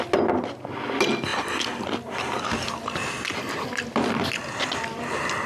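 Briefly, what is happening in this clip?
Close-up eating sounds: chewing and biting food, with short clicks of chopsticks and forks against plates.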